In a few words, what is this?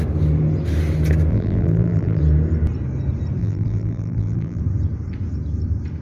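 motor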